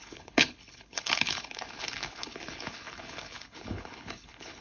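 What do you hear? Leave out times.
Dyed gym chalk blocks being crushed and crumbled by hand: a continuous dry crunching and crumbling, broken by frequent sharp snaps as chunks break apart.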